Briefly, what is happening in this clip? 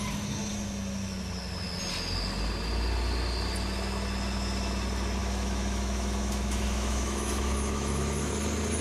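Heavy diesel engine of a military 5-ton truck straining at high throttle under a tug-of-war load.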